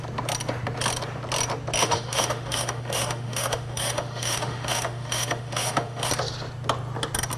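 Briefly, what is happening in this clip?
Socket ratchet wrench clicking as it drives lag screws down into a wooden bench top.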